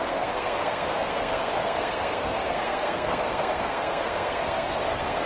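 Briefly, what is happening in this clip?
Steady, unchanging rushing drone of jet aircraft in flight, engine and airflow noise heard aboard the filming aircraft, with no breaks or changes.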